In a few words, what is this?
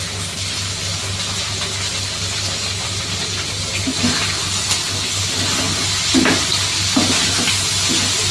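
frying pan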